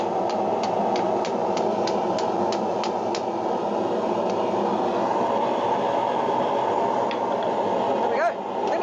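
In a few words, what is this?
wire brush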